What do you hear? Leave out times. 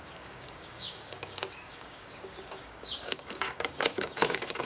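Padlock and sliding bolt latch on a metal garage door being unlocked by hand.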